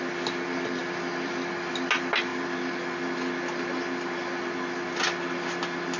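Wooden rolling pin set down on a kitchen worktop: two sharp knocks about two seconds in, with a few lighter taps from dough being rolled and cut, over a steady low hum.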